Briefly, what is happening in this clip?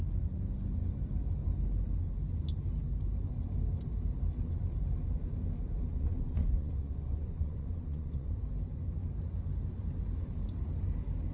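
Car on the move.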